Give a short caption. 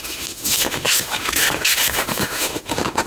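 A cardboard toy box being handled and opened: scattered taps and knocks on the box, a knife cutting the tape seals.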